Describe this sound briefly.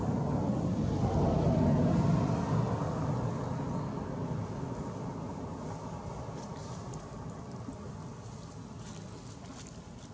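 A road vehicle passing.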